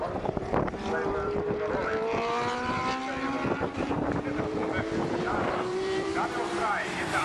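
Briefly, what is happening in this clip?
Historic GT and touring race cars' engines running hard past the track, several cars at once.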